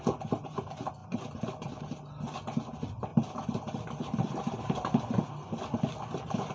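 A wooden spoon beating thick ground-bean akara batter in a plastic bowl: quick, irregular knocks and wet slaps several times a second as the batter is whipped to work air in. A steady low hum runs underneath.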